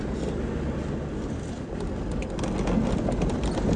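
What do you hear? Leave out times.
Off-road 4x4 driving slowly over a rough, bumpy dirt track, heard inside the cabin: a low engine-and-tyre rumble with scattered rattles and knocks from the body and suspension.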